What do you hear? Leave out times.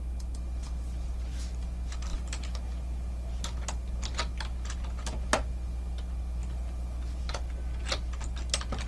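Typing on a computer keyboard: irregular runs of keystroke clicks with short pauses between words, over a steady low hum.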